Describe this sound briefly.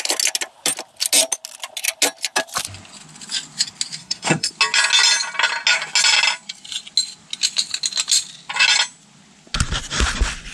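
Irregular sharp metallic clinks and clicks of steel mower blades and the blade-change lever knocking against the steel discs of a disc mower as the blades are swapped and set down.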